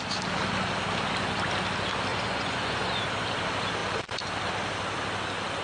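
Steady wash of moving river water and wind around a drifting canoe, with a brief break and a single sharp click just after four seconds in.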